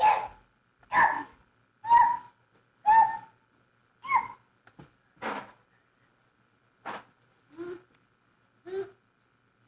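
A dog barking repeatedly, about one bark a second, with the later barks quieter.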